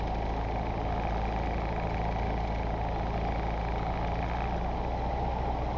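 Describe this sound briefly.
Cessna 140's four-cylinder air-cooled engine and propeller droning steadily in flight, heard inside the small cabin with the rush of airflow.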